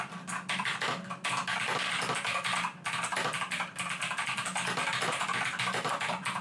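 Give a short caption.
Fast typing on an EasySMX mechanical gaming keyboard with clicky Outemu Blue switches: a dense, continuous clatter of keystroke clicks, fairly loud.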